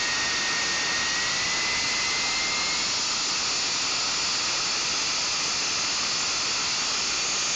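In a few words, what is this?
jet turbine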